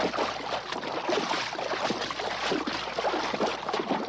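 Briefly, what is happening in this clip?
A horse's hooves splashing through shallow water: a dense, continuous run of irregular splashes and sloshing.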